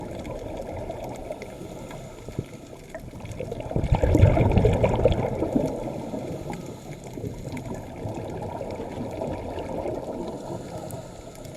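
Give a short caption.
Muffled underwater ambience heard through a camera housing.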